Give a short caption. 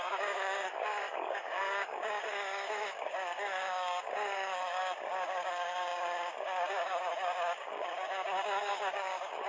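Chainsaw engine running under cutting load while carving wood, its pitch rising and falling quickly and continually, with many abrupt breaks, as in fast-forwarded footage.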